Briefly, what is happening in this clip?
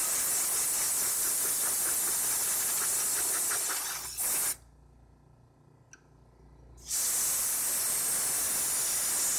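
Compressed air from an air compressor blow gun blasting dust out of an open desktop computer case.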